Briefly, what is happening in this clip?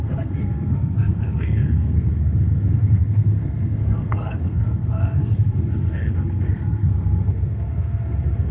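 Steady low rumble of a twin-engine jet airliner taxiing on the ground, heard from inside the passenger cabin.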